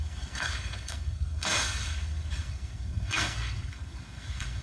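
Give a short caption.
Machete chopping through bamboo and brush stems.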